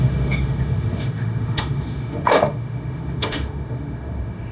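Irregular metallic clicks and knocks of hand tools working on the rear brake assembly of a Vespa Ape three-wheeler, a handful of sharp strikes, the loudest about two and a half seconds in.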